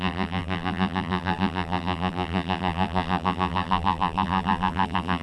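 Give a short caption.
A train running, with a steady mechanical clatter and hiss.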